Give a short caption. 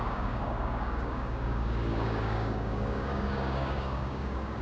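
Steady low rumble.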